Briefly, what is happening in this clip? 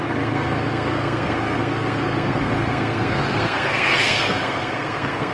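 Engine of a moving vehicle running steadily with road and wind noise.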